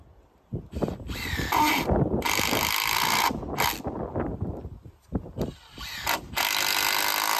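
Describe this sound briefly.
Milwaukee cordless impact driver driving screws into 2x4 lumber.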